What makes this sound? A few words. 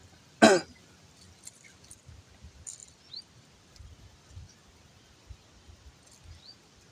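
cough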